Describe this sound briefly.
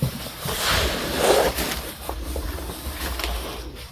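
Footsteps scuffing irregularly over a floor littered with paper debris.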